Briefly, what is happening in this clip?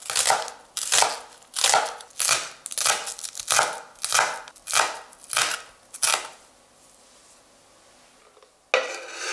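Chef's knife chopping green onions on a bamboo cutting board.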